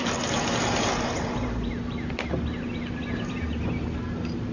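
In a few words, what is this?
birds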